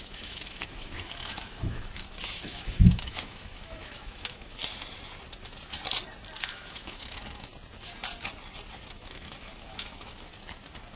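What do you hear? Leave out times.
Folded paper slips being stirred by hand in a stainless steel bowl, rustling and crinkling in short irregular crackles.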